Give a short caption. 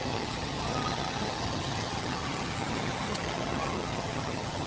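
Engine noise from a motor scooter and a car rolling slowly past at walking pace, over a steady low engine hum and street traffic noise.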